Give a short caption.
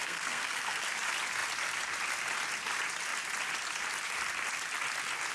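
Audience applause: a few scattered claps.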